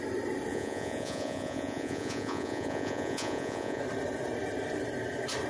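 A steady mechanical drone goes on throughout, with four or five sharp metallic clicks and knocks from the steel calf cradle's gate and lever as it is worked.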